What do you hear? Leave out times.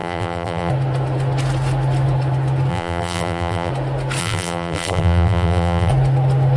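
Steady low mechanical hum, like a small electric motor running.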